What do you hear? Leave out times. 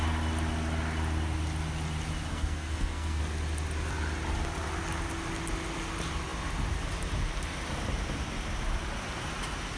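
A vehicle engine running steadily at idle under a low rumble of wind on the microphone.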